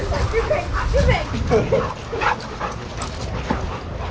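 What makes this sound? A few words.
dog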